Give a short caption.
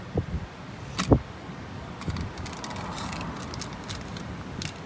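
Gusty wind with rustling leaves and palm fronds, broken by scattered sharp clicks and a few short low thumps.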